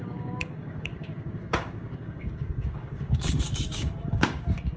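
German Shepherd dog lapping milk from a steel bowl: scattered wet clicks, with a quick run of laps about three and a half seconds in.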